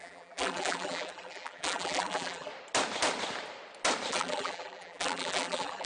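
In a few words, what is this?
gunshot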